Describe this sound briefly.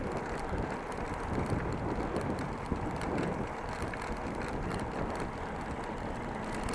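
Bicycle riding at speed over brick paving: steady wind noise on the microphone mixed with tyre rumble and rattle, with a few sharp clicks.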